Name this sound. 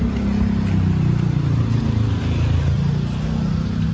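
vehicle engine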